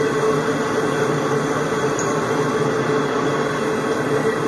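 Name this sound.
freight train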